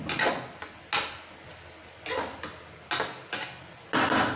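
Metal spoon scraping and clinking against a nonstick wok while stirring chicken pieces and onions: separate scrapes about once a second, with the loudest clinks near the end.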